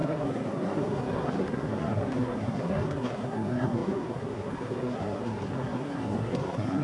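A vehicle driving along a road: steady engine and tyre noise.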